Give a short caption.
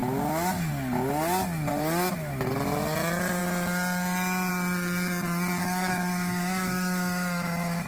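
Honda Pilot off-road buggy engine revving hard again and again, its pitch climbing and dropping several times in quick succession.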